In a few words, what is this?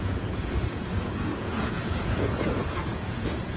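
train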